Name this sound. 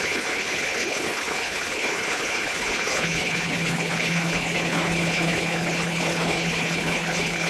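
blender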